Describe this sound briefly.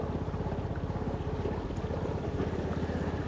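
Engine of a small motorboat running steadily with a fast, even putter.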